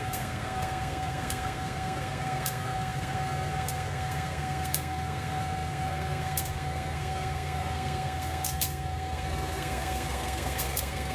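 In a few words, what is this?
locomotive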